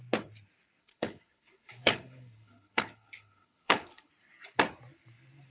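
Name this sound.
broom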